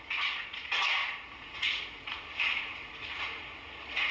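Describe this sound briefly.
Footsteps scuffing and crunching on a debris-covered concrete floor.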